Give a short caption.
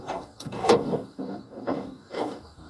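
Door latch assembly being worked into a painted steel truck door through the inner-panel opening: irregular metallic clicks, knocks and scrapes as it bumps around inside the hollow door shell.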